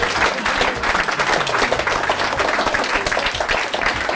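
A small crowd of adults and children applauding, many hands clapping at once.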